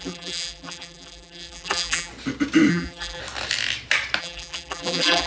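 Latex twisting balloon being handled and stretched by hand: scattered rubber squeaks and light clicks, with a couple of short pitched squeals, one about halfway through and one near the end.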